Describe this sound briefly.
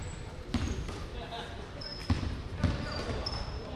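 Basketball game in an echoing gym: a ball dribbling on the court, sneakers squeaking and players calling out.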